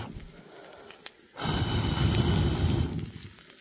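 A person blowing hard on a small wood cooking fire to liven it, twice in long breaths, the second lasting about a second and a half.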